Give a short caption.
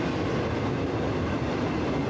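Double-stack container and trailer cars of an intermodal freight train rolling past: a steady rumble of steel wheels on rail, with a faint high ringing above it.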